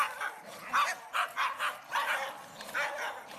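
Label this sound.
dogs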